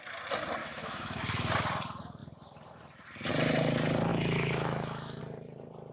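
Motorbikes passing by on the road, one swelling and fading about half a second in, then a louder one just under three and a half seconds in that fades away.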